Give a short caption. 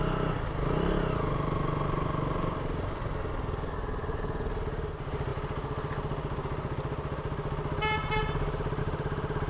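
KTM RC 200's single-cylinder engine running as the motorcycle rides slowly.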